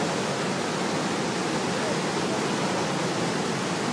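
Floodwater rushing, a steady hiss of moving water.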